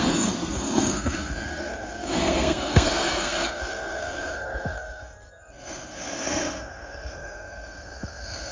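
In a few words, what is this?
jet turbine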